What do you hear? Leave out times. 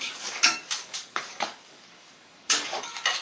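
Metal clanking and clinking of tools and bolts knocking against an ATV's engine and frame as the engine is worked into line with its mount bolt holes.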